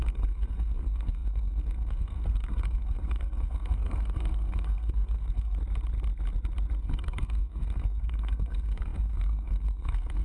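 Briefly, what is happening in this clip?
Mountain bike ridden over a loose stony dirt track: a steady low rumble of wind buffeting the handlebar camera's microphone, with constant rattling and clatter from the tyres and bike over the stones.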